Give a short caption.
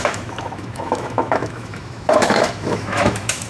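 Cordless ratchet whirring in short bursts on the bolts of an automatic transmission's solenoid pack and valve body, with sharp metal knocks and clanks as the aluminium valve body is worked loose and set down on a steel bench.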